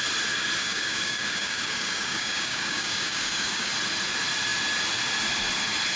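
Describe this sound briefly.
F-16 fighter's jet engine running at ground idle while taxiing: a steady high turbine whine over rushing exhaust hiss.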